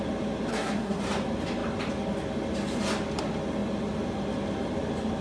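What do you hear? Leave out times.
A steady mechanical hum, like an appliance fan.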